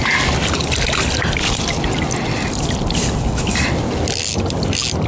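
Landing net being lifted out of the lake with a small trout in it: water splashing and streaming off the mesh, ending in a run of short splashy hisses about every half second. A steady low rumble of wind and water lies underneath.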